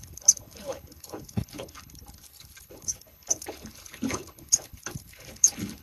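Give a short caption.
Fishing reel being cranked to bring up a hooked fish, with soft irregular clicks and short high squeaks, under faint quiet talk.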